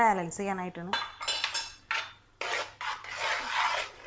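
A metal spoon clinks and scrapes against a wide pan, followed by a hand mixing jackfruit pulp into a thick liquid in the pan, giving a rough rubbing, scraping noise for the last couple of seconds.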